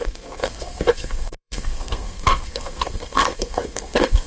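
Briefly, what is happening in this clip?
Close-miked biting and chewing of a crumbly lump of chalk.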